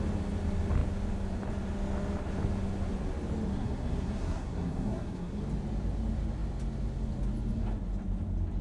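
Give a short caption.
BMW E30 race car's engine heard from inside the cockpit, its pitch rising and falling as the driver works the throttle and changes gear.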